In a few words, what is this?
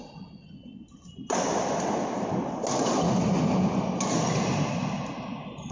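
badminton racket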